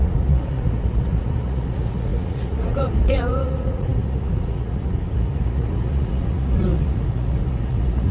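Steady low rumble of a car driving, heard from inside the cabin. About two and a half seconds in, a voice sings one short wavering, drawn-out phrase, and it briefly sounds again near the end.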